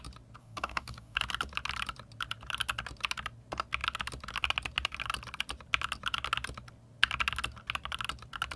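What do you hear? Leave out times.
Fast, continuous typing on an HK Gaming GK61 60% keyboard with Gateron optical yellow switches in a steel plate. A dense stream of keystrokes with a few brief pauses.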